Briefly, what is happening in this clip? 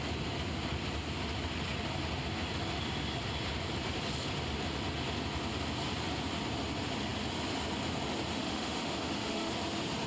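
Norfolk Southern freight train's open-top cars rolling past: a steady rumble and rattle of steel wheels on rail.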